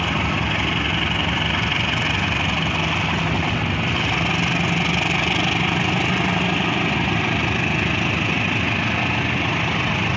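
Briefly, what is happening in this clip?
Locomotive-hauled passenger train rolling past on the rails: steady noise of the coaches' wheels on the track, with the diesel locomotive's engine running as it pulls the train away.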